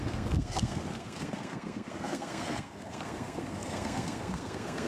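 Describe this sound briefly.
Low rumble of a high-speed catamaran ferry's engines and the rush of its wake and choppy water as it passes close by, with wind buffeting the microphone in gusts.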